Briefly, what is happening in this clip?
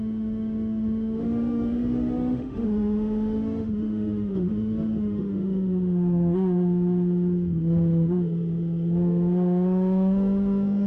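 Datsun 510 race car's engine heard from inside the cockpit, pulling hard at racing speed.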